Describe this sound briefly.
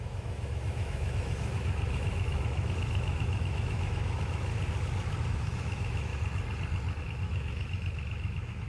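Diesel locomotive engine running steadily at idle, a low sound with a faint high whine over it.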